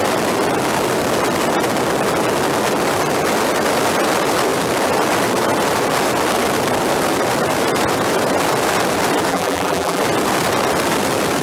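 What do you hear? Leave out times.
Steady rush of wind on the microphone together with the road and engine noise of a motorcycle riding at highway speed, with no changes.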